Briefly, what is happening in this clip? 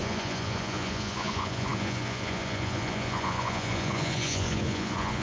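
Motorcycle engine running steadily on the move, a low even hum under rushing wind noise.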